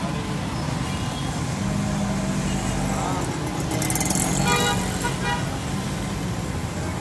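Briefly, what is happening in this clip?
Busy city street traffic: engines running under a steady rumble.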